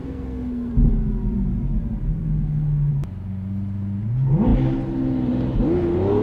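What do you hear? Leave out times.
Lamborghini Aventador Roadster's V12 engine heard from the cabin while driving.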